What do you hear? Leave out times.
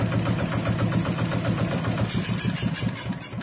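Kaiser single-cylinder diesel boat engine running steadily.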